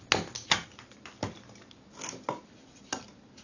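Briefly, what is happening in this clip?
Lumps of forge charcoal being chopped to size with a hand chopping blade against a wooden block.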